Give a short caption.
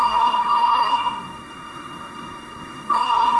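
Telephone ringing in the British double-ring pattern.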